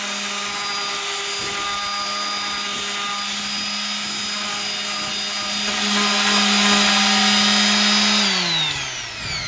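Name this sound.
orbital sander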